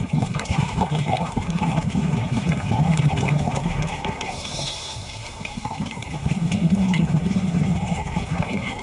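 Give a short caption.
Scuba diver breathing through a regulator underwater.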